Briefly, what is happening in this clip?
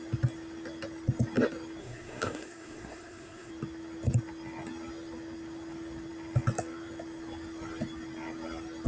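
Computer keyboard being typed on: runs of quick keystroke clicks with pauses between them, over a faint steady hum.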